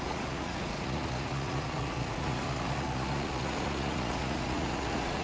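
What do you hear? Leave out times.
Gas engine of a LumberMate 2000 portable band sawmill running under load as its band blade cuts lengthwise through a white oak log. The engine note shifts a few times as the load changes.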